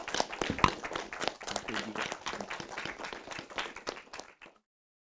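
Audience applauding, a dense patter of many hands clapping, which cuts off suddenly a little over four seconds in.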